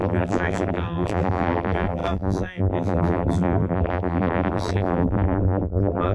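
Wind buffeting the microphone in a steady rough rumble, with a voice talking indistinctly over it.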